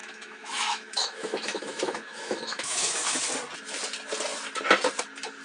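Battery cables and a battery being handled: scattered clicks and knocks of metal cable ends, with a stretch of scraping about two and a half seconds in as the battery is moved.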